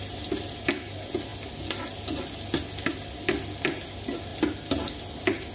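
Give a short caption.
Diced onion and garlic frying in a nonstick pan, with a spatula stirring and clicking against the pan many times.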